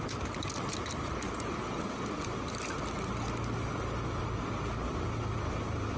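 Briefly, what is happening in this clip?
Steady rush of a flowing trout river.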